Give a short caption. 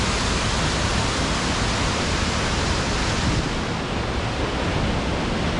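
Waterfall rushing: a loud, steady roar of falling water.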